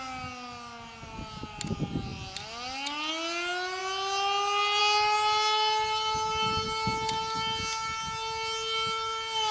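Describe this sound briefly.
Canadian Federal Signal Model 2 civil defense siren sounding the Attack signal.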